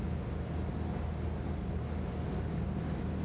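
Boat engine running steadily: a low drone with a faint steady whine above it, under a constant rushing hiss of wind and water.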